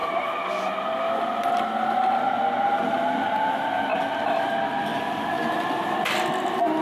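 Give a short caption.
Traction motor and inverter whine of an E231 series refurbished-equipment EMU motor car, heard from the car floor. Several tones rise slowly in pitch over wheel and rail rumble as the train gathers speed. A few sharp clicks cut through.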